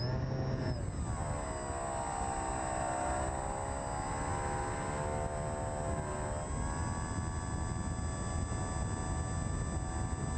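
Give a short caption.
Model aircraft's motor and propeller, heard from a camera on the plane itself.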